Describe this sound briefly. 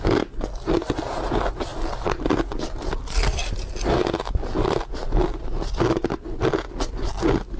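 Ice being bitten and crunched close to the microphone, a rapid run of crisp squeaky crunches and crackles, with a spoon scraping through the ice in the bowl.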